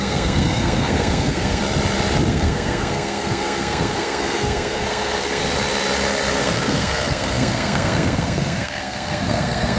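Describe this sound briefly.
Large six-rotor agricultural spraying drone with 75 cm (30-inch) propellers in flight, its rotors giving a loud, steady whirring drone of many layered tones that bend slightly in pitch as it manoeuvres.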